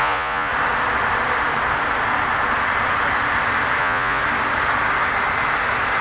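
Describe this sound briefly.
New Holland CR10.90 combine harvesters running steadily under load while cutting and threshing grain: a continuous machine noise with a steady hum in the first part.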